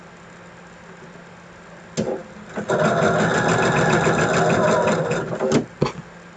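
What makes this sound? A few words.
sewing machine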